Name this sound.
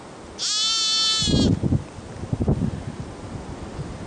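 lamb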